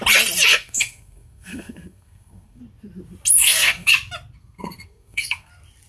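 Baby macaque giving shrill, screechy cries: one right at the start and a longer one about three seconds in, with a few short, fainter squeaks between.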